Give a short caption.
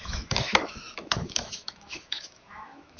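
A yellow Labrador moving about on a tile floor: its collar tags jangle and its claws tap and click on the tiles in short, irregular bursts.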